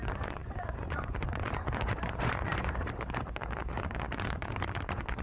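Wind buffeting the microphone on the deck of a moving sightseeing boat, over the low, steady rumble of the boat's motor.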